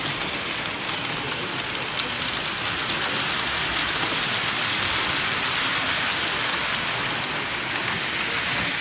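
Steady hissing ambience of an exhibition hall, with OO gauge model trains running on the layout; it swells a little around the middle.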